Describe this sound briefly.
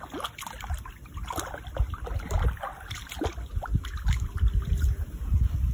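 Small splashes and sloshing of shallow lake water as someone wades in from the shore.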